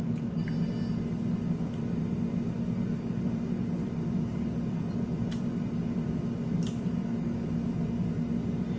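Steady low mechanical hum, with a few faint ticks through it. Near the end come quick light clinks of a metal fork against a dish.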